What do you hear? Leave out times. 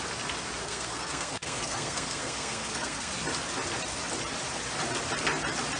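Heavy rain pouring onto standing water on pavement: a dense, steady hiss of splashing drops, thick with fine ticks of individual drops hitting the water.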